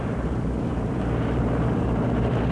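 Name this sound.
aircraft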